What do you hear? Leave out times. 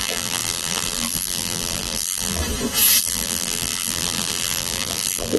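Miniature wooden chopsticks stirring diced vegetables in a tiny ceramic pan: a scattered series of short, faint scrapes and taps.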